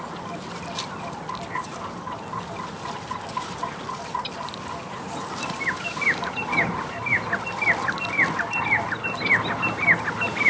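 Birds calling: a steady series of short, repeated notes at about three a second, joined about halfway through by a louder run of quick, hooked chirps.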